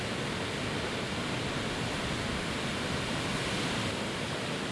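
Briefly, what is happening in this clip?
Big storm waves on Lake Superior breaking continuously on the shore, a steady dense wash of surf.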